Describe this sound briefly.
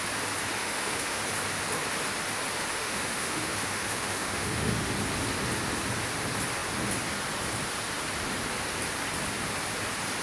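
Steady rainfall, an even hiss of drops falling on water and the ground.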